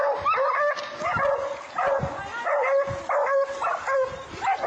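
Hunting dogs (greyhounds) barking and yelping in a quick series of short, high calls, about two a second.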